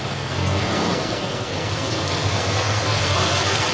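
A pan of thick potato curry gravy simmering on an induction cooktop, giving a steady, even rumbling noise.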